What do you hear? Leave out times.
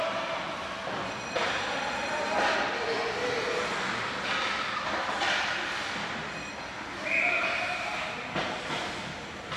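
Ice hockey game sounds in an indoor rink: skates scraping the ice, sticks and puck clacking and knocking against the boards.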